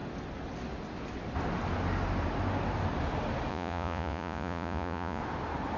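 City street traffic noise: a steady hiss and rumble of passing cars, which gets abruptly louder and deeper about a second in as a car drives by.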